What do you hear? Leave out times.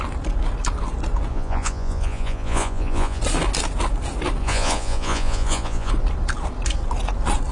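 Close-miked chewing and crunching of crisp-fried insects: a dense, irregular run of sharp crackles with each bite, over a steady low hum.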